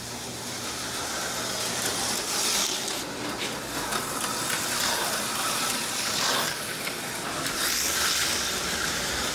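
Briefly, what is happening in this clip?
HO-scale slot cars' small electric motors whirring around the track, the sound swelling each time a car passes, several times, over a steady low hum.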